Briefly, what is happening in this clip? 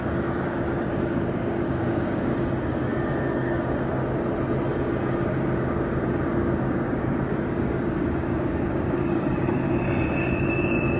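Several BNSF diesel locomotives hauling a double-stack container train, engines running under power with a steady drone that grows louder as they approach. Higher tones come and go over the engine sound.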